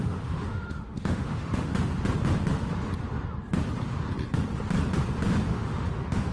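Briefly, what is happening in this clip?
Temple-festival fireworks (vedikettu) going off in a rapid, continuous barrage of bangs, like machine-gun fire.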